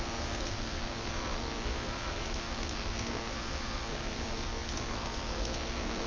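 A few faint, scattered computer mouse clicks, some in quick pairs, over a steady microphone hiss and low hum.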